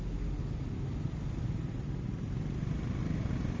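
Motorcycle engine running steadily at low speed in slow stop-and-go traffic: a continuous low rumble with no sharp changes in pitch or level.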